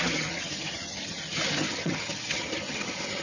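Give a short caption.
Kitchen tap running steadily into a metal bowl of water in a stainless steel sink. A few short, sharp clicks and knocks come now and then over the running water.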